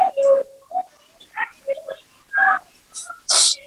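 A person sneezing once, sharply, near the end, after a few faint murmured words.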